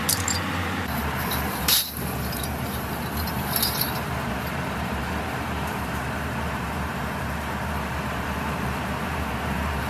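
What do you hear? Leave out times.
Scattered clinks and clatter of scrap metal and steel pipe pieces landing in a brick-lined furnace pit, over a steady low machinery hum.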